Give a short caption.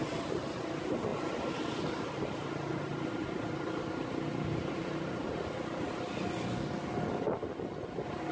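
Steady road noise from an electric tricycle under way, heard from inside its passenger cabin, with a faint steady whine running through it.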